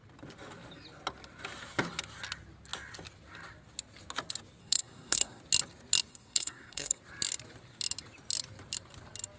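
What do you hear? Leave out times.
Socket ratchet on a 12 mm socket clicking as it is worked back and forth, loosening the water pump bolts.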